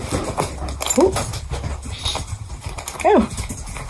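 Two short voiced exclamations, "ooh" and "oh", over faint rustling and small clicks of a wool anorak's zip and neck fastening being worked by hand.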